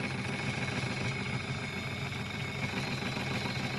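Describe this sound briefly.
Metal lathe running steadily, its tool turning the rough edge of a thick brass wheel blank to bring it round.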